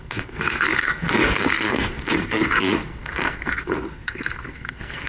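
Close handling noise: a hand rubbing and brushing right by the phone's microphone, with a string of sharp clicks and scrapes from plastic Lego bricks being handled and pressed together.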